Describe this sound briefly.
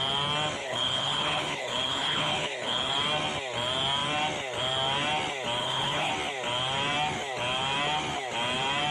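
Large Stihl chainsaw running at high revs while cutting lengthwise along a log.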